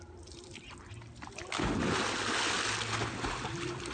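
A husky plunging into a swimming pool: one big splash about two seconds in, then water churning and splashing as the dog paddles.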